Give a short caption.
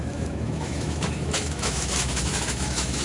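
Supermarket background rumble, steady and low.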